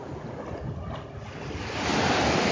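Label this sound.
waves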